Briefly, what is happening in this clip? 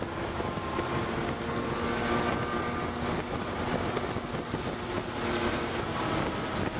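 Car engine heard from inside the cabin during hard track driving, its pitch rising again and again as it accelerates and falling back between pulls, over steady road and wind noise.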